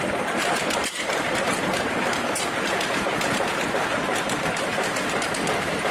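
1929 Fairbanks Morse two-cylinder, 5,000-cubic-inch stationary engine running without load, a steady clatter of many rapid clicks.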